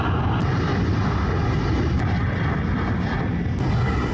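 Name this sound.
jet airliner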